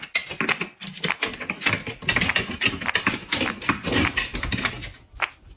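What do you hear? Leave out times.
A cat's claws and paws clicking and scraping on wooden ladder rungs as it climbs, a rapid, irregular run of taps and scratches.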